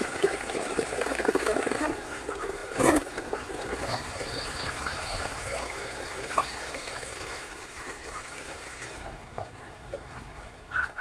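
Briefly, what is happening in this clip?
Water trickling and running steadily.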